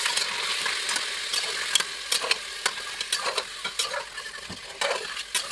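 Bone-in lamb pieces sizzling in hot oil in an open pressure cooker, stirred with a wooden spatula that clicks and scrapes against the pot many times. The meat is being roasted until the water it gives off cooks away.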